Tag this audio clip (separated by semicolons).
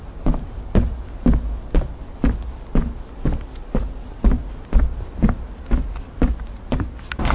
floor; bridge